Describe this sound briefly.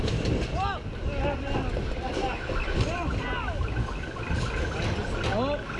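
Roller coaster ride heard from the car: a steady rumble of the car and wind on the microphone, with riders' voices whooping and calling out at intervals.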